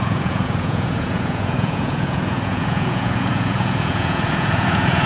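Road traffic: a motor vehicle's engine running steadily, getting a little louder near the end.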